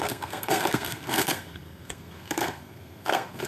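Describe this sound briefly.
Coloured pencils being rummaged through in their box: spells of rustling and light clicks, with short pauses between them.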